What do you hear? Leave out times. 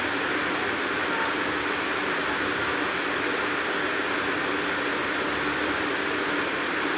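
R62A subway car running through a tunnel, with a steady rumble and rail noise.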